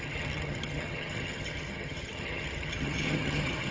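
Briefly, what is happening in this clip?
Wind buffeting the microphone and water rushing past the hulls of a Hobie 18 catamaran sailing fast, a steady low rumbling noise.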